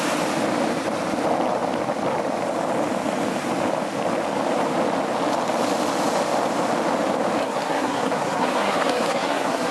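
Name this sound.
ocean surf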